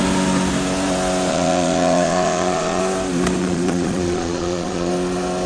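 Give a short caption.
BMW S1000RR inline-four sportbike engine running through a full aftermarket exhaust at a steady highway cruise. The note breaks briefly a few times.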